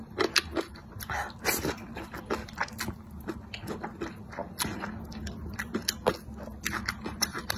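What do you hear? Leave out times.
Close-up eating sounds: a person slurping and chewing wide flat liangpi noodles in chili sauce, with many irregular wet smacks and clicks.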